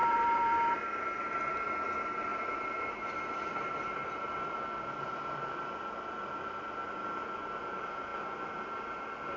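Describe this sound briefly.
A Kenwood R-2000 shortwave receiver tuned to the 7 MHz band plays static hiss with several steady digital-mode signal tones.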